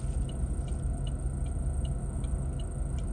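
A car's turn-signal indicator ticking steadily, about two or three ticks a second, over the low hum of the car idling at a stop.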